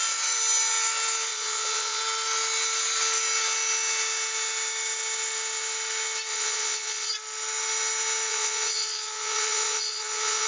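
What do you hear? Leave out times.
Dremel rotary tool with a flexible-shaft extension spinning a cutoff wheel.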